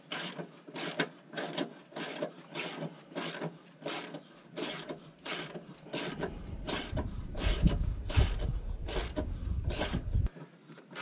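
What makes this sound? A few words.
ratchet wrench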